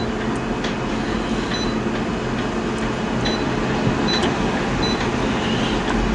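Photocopier touchscreen key beeps: several short, high beeps at irregular intervals as on-screen buttons are tapped, over a steady low background hum.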